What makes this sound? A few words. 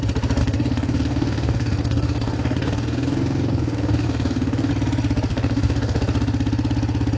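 ATV engine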